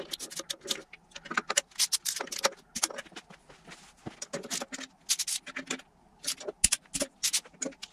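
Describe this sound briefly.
Ratchet wrench clicking as it tightens the nuts holding a turbocharger's turbine housing to the exhaust manifold flange, in irregular runs of quick clicks with short pauses.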